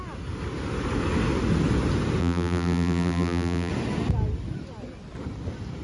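Heavy surf breaking on the beach: a rushing wash of waves that swells over the first couple of seconds, holds, then drops away sharply a little past four seconds in, with wind buffeting the microphone.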